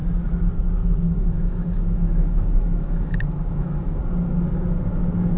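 Elevator car running as it climbs: a steady low hum over a deep rumble, with a short high beep about halfway through.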